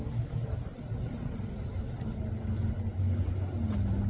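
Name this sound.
jet ski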